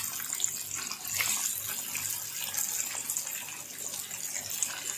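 Flour-coated mutton chops deep-frying in hot oil, a steady faint sizzle with small crackles scattered through it.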